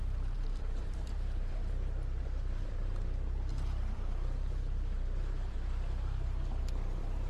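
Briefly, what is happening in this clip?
Outboard motor running steadily at trolling speed, with water rushing past the hull.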